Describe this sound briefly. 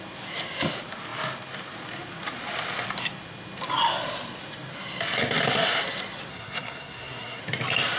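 Hands working a thick wool batt on a drum carder's wire-toothed drum: irregular rustling and scraping of fibre on the carding cloth, in bursts, with a few sharp clicks and the sharpest click late on.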